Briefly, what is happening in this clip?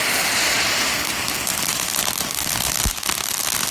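Kozy Kone ground fountain firework spraying.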